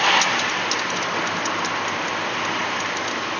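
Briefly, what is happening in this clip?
Road and engine noise heard inside a car's cabin while driving in town: a steady rush, with a few brief swells of louder noise.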